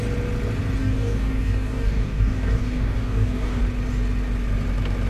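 Interior of a moving minibus taxi: the engine runs with a steady hum over a constant low road rumble.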